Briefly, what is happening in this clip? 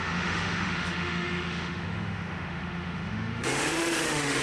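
Space 2000 hovercraft's engine and ducted propeller fan running.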